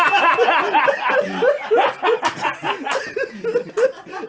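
Several people laughing hard together, overlapping chuckles and snickers that die down toward the end.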